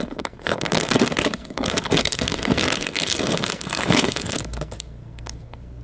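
Foil blind-bag pouch crinkling and tearing as it is pulled open by hand, a dense rustle that stops about four and a half seconds in.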